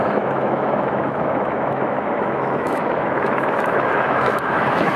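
Steady roar of road traffic on a highway bridge, with a faint low hum underneath.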